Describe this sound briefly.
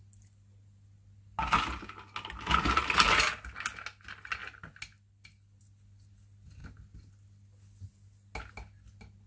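Kitchen utensil and dishes clinking: scattered light clinks.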